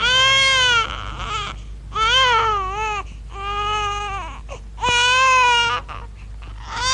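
Newborn baby crying: five wails of about a second each with short breaths between, each rising and falling in pitch.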